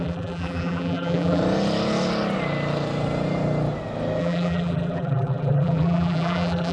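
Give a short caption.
Type 87 self-propelled anti-aircraft gun's diesel engine running as the tracked vehicle drives, its revs rising and falling again and again, with a thin high whine wavering above it.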